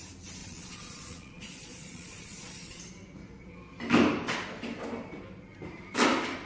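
Aerosol hairspray can spraying in two long hisses over about three seconds. About a second later come two louder short knocks, roughly two seconds apart.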